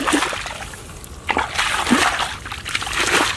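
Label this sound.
wading splashes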